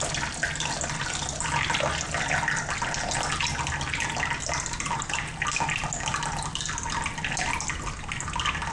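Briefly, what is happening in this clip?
Water sprinkling through the holes of a small cup onto packed bare soil as simulated rain: a steady trickle and patter of many fine drops.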